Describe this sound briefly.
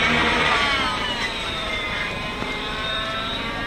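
Nitro RC helicopter's glow engine and rotors whining high overhead.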